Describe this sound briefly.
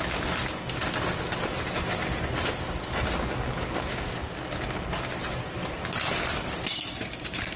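Plastic bag of shredded cheese crinkling in short bursts as it is shaken and squeezed out.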